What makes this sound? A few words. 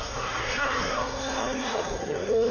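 snowmobile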